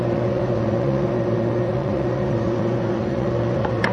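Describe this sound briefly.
Thickness planer and dust collector running with a steady hum.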